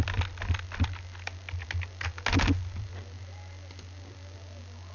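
Computer keyboard keystrokes in quick runs for the first three seconds or so, then only a few scattered taps, over a steady low hum.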